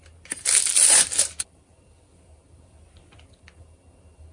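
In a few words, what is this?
wrapper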